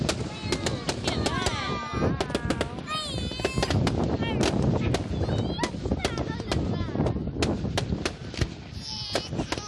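Fireworks display going off: a dense, continuous run of sharp bangs and crackles from aerial bursts, with high wavering tones sounding over them.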